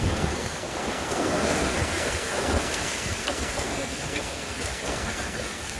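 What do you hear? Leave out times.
Sea waves surging and washing over a rocky shoreline ledge, with wind buffeting the microphone.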